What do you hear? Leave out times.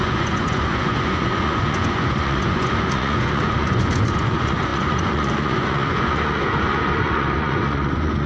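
Steady road and engine noise of a moving car heard from inside the cabin while driving through a road tunnel, with a constant high hum running through it.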